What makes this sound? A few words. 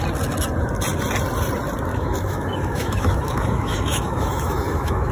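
background noise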